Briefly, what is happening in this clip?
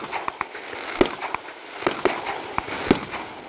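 Ghengis Fireworks Category 4 firework cake firing.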